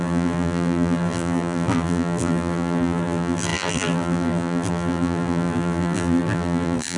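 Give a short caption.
Wire cutters snipping and trimming back a headlight harness's wires: scattered sharp clicks.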